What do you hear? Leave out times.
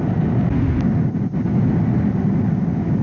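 Steady low drone of jet engines and rushing air inside an airliner cabin, with a few faint knocks.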